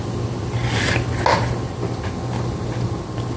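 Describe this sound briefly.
Spoon stirring batter in a plastic mixing bowl.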